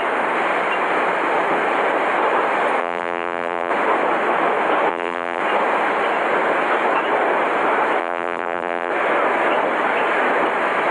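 Tashkent metro train running between stations: a steady noise of wheels on the rails.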